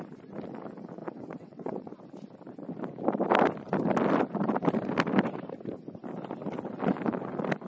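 Wind buffeting the camera's microphone, swelling into a louder gust from about three seconds in until past the middle, with a few sharp knocks scattered through it.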